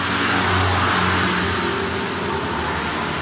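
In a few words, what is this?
vehicle engine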